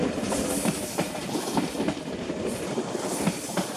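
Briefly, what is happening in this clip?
A CPTM Série 1700 electric multiple unit, built by Mafersa, running past close by, its wheels clattering rhythmically over the rail joints, with a humming tone that comes and goes.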